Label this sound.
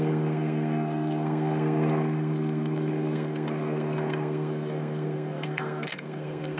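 trolling motor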